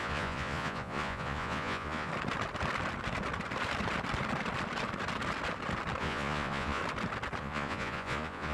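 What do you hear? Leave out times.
Motorboat underway across open water: engine drone mixed with wind rushing over the microphone and water hissing along the hull.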